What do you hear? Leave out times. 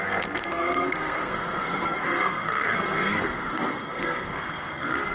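Onboard a 2014 Honda CRF 250, its single-cylinder four-stroke engine revving up and down again and again through the gears, with the other motocross bikes of the pack racing close around it.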